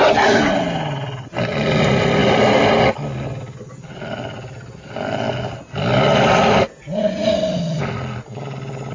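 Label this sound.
wolf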